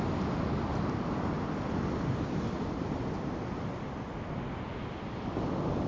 大溪, 太麻里鄉南迴公路 - on the beach
on the beach, Sound of the waves, traffic sound
Zoom H2N MS+ XY
Taitung County, Taiwan, 23 March 2018